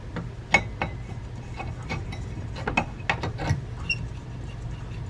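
A string of light, sharp clicks at uneven spacing, the sharpest about half a second in and a quick cluster around two and a half to three and a half seconds in.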